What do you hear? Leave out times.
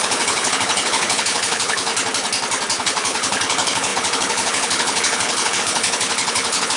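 Cast-iron Briggs & Stratton single-cylinder engine running steadily at speed, belt-driving its starter-generator. Its muffler is in need of repair, and its carburettor is worn out and due for a rebuild.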